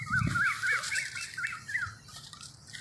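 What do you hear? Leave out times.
Leaves and stalks of a tall crop rustling and crackling as someone pushes through it on foot.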